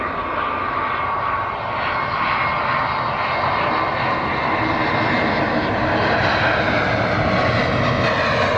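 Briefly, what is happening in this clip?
Airbus A319 airliner's jet engines on final approach, touchdown and landing roll. The engine noise grows steadily louder, rising most from about the touchdown onward, and becomes a whine that sweeps in pitch as the airliner passes close by.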